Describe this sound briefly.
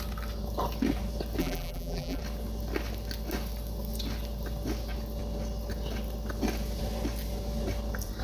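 Crisp crunches and chewing as a sesame-coated binangkal (fried dough ball) is bitten into, chewed and broken apart by hand. Scattered crackles come at irregular moments.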